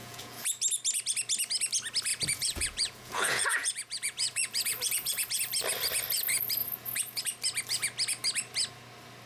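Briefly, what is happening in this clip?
French bulldog puppies playing rough with toys and ribbon.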